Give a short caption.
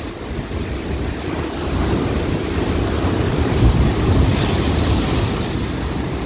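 Rough sea waves breaking and washing over rocks along a rocky shore.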